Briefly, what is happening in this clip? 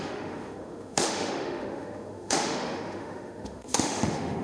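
Tennis rally on an indoor carpet court.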